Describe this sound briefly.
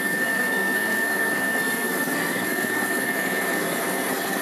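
Helicopter cabin noise in flight: steady engine and rotor noise with a constant high-pitched whine, heard from inside the cabin.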